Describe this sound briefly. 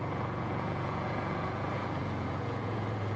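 Motorcycle engine running steadily while riding, under a loud, even rush of road and wind noise.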